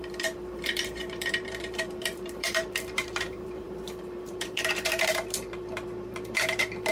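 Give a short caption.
Plastic humidifier parts knocking and clattering in a kitchen sink as they are washed and handled.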